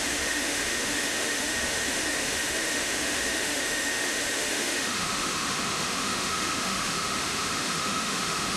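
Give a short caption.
Steady jet engine and airflow noise inside a B-52 bomber's cockpit in flight, with a constant high whine over the hiss.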